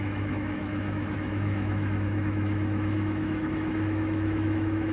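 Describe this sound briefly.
LG TurboWash front-loading washing machine in its spinning spray rinse: the drum turns with a motor tone slowly rising in pitch, while a pump hums and drives water through the spray nozzle.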